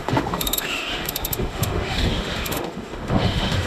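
Wind buffeting the microphone and choppy water slapping a small boat's hull, with scattered clusters of short, sharp clicks.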